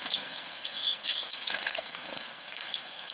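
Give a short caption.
Backyard songbirds in winter: scattered short high chirps and calls, with irregular knocks and rustles throughout.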